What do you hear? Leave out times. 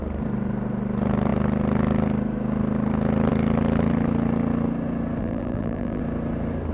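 Honda Africa Twin 1100 DCT's parallel-twin engine running through its stock exhaust while riding.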